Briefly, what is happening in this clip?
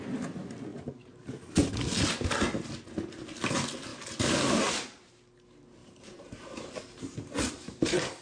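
Cardboard shipping case being opened and unpacked: packing tape tearing and cardboard and sealed boxes rustling, scraping and being set down in irregular bursts.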